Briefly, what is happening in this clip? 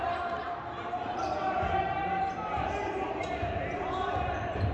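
Game sounds of a basketball game in a gym: the ball bouncing on the hardwood court and players' footfalls, under a steady mix of spectators' voices and shouts echoing in the large hall.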